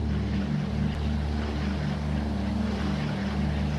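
A steady engine drone with a rushing noise over it, holding an even level throughout.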